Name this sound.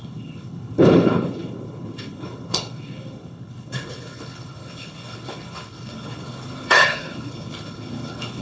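pan and tongs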